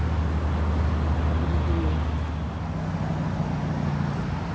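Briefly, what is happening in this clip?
Road traffic.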